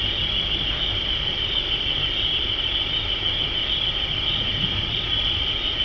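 Insects chirring in a steady high-pitched chorus, with a low rumble underneath.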